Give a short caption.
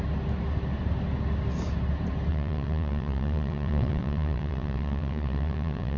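Steady low rumble with a faint constant hum, unchanging throughout.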